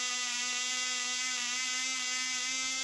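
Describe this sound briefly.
0.1cc model diesel engine running at high speed with a high-pitched buzzing whine.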